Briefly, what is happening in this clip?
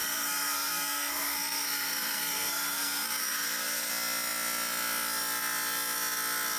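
Chicago Electric wet tile saw running with a steady motor hum.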